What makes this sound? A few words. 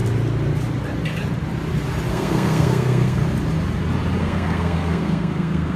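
vehicle engine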